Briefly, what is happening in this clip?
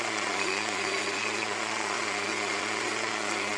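JCB 3DX backhoe loader's diesel engine running with a steady drone while the backhoe arm digs and loads mud.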